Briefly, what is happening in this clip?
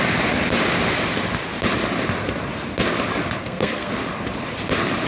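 Consumer fireworks going off.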